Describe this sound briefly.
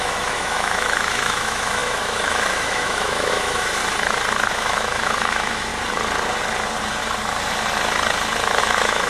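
Helicopter with a shrouded tail rotor hovering low and landing, rotor and turbine engine running.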